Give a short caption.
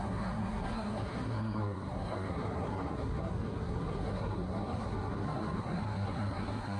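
Electric motors and propellers of an RC aircraft, heard close up from on board.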